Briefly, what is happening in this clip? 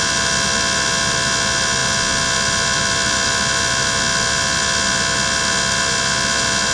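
Small water-circulation pump running steadily while it circulates water through an ultrasonic test tank, giving a whine made of several steady tones.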